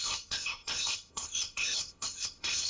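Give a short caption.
A knife blade is drawn repeatedly along a sharpener.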